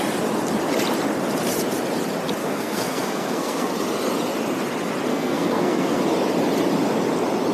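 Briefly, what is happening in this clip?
Sea waves washing over shoreline rocks in a steady surf rush.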